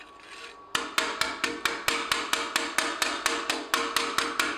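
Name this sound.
chipping hammer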